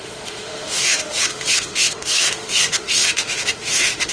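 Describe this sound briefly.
Plastic spoon scraping powdered herbs out of a stone mortar. A few light clicks come first.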